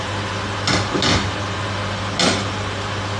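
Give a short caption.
A steady low electric motor hum, as of a kitchen appliance.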